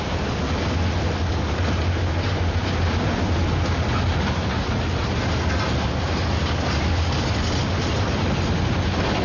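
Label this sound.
freight train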